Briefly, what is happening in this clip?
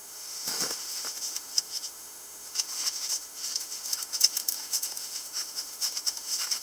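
Black nylon knife pouch being handled and opened.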